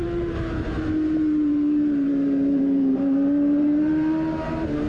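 Yamaha R6 600 cc inline-four racing engine running at high revs, heard from on board the bike: its loud, steady note sinks slowly over the first few seconds, then holds almost level with a brief dip about three seconds in.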